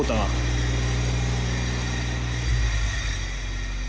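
A motor vehicle engine running nearby: a steady low rumble that swells briefly about three seconds in.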